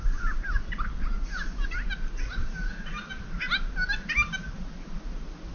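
Birds chirping and whistling in a quick run of short notes, which stop about four and a half seconds in.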